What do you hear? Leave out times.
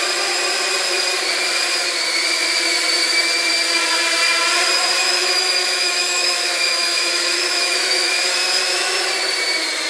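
Small quadcopter drone's propellers and motors whining in flight, the pitch stepping up and down as the throttle changes.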